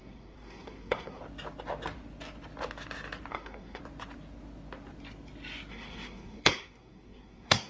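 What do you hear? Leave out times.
Eggs being handled in a moulded-pulp egg carton: light rustling, scraping and small clicks.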